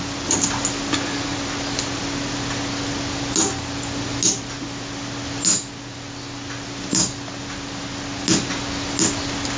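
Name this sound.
camera shutter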